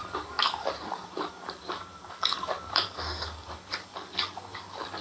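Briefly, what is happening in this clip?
A person chewing a mouthful of spicy intestines and rice.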